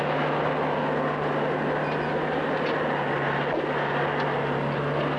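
Feller-buncher's diesel engine running steadily under load, with a few faint sharp clicks from the machine about halfway through.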